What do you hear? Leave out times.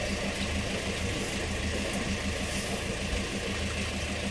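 Fishing boat's engine idling with a steady low hum, under a haze of wind and sea noise.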